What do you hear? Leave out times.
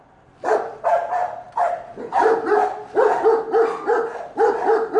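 Rapid, repeated dog barking.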